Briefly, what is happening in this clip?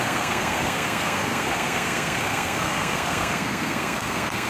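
Steady rushing of river water, with a few short clicks here and there.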